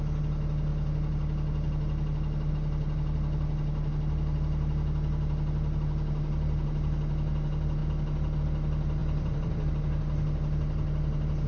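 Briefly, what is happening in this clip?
NefAZ-5299 city bus engine idling steadily while the bus stands still, a low even hum heard from inside the cabin.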